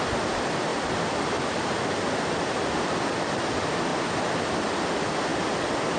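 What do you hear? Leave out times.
A mountain river swollen after two days of rain, rushing steadily over rocks and a small cascade.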